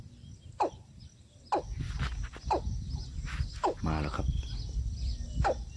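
Watercock calling: a sharp note falling steeply in pitch, repeated about once a second, with a wavering call about three and a half seconds in, over a low rustle.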